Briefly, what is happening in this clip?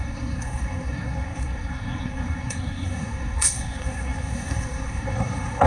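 Diagonal cutters snipping the tails off nylon zip ties.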